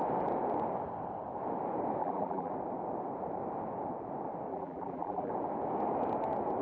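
Steady, loud wind noise from the airflow of a paraglider in flight rushing across the camera microphone.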